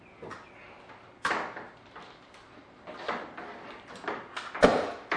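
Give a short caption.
Pneumatic nail gun shooting nails into 2x6 framing at the joist hangers: five sharp shots at uneven intervals, with lighter knocks of the lumber being handled in between.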